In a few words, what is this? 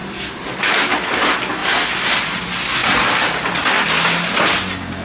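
cardboard boxes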